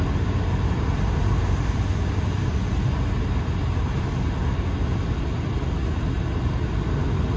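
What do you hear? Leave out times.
Car engine and tyre noise heard from inside the cabin while driving: a steady low rumble.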